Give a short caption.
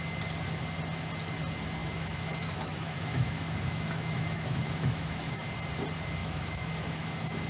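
A dozen or so short, faint clicks at irregular spacing, over a steady low electrical hum.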